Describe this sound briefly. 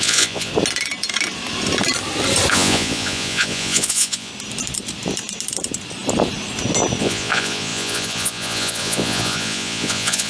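Hand work on a small electric motor's metal housing: irregular clinks, knocks and scrapes as the fan cover is taken off and a hand tool is worked into the motor end.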